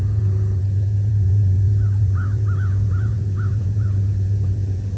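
A crow cawing in a quick series of short calls, starting about two seconds in, over a steady low hum.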